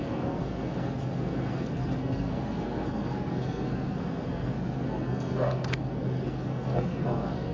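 Steady low hum and noise of a supermarket produce aisle, with faint voices in the background and a couple of brief clicks about five seconds in.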